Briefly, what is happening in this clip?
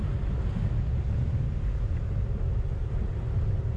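Wind buffeting the camera microphone on a moving motorcycle: a steady heavy rumble, with the motorcycle's engine droning faintly underneath.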